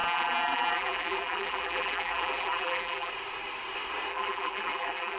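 Vintage RCA 262 tube radio's speaker putting out a steady buzzy tone that cuts off about half a second in, followed by a click and then a steady hiss of static as the set is tuned off station.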